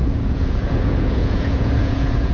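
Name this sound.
outboard motor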